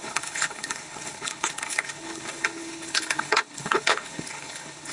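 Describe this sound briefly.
Small metal drill parts clicking and clinking as they are handled and fitted together, with irregular sharp taps and a few louder knocks.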